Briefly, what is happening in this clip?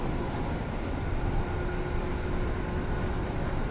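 Tobu 10030 series electric train running at speed, heard from inside the car: steady rumble of wheels on rail with the hum of the traction motors and their equipment.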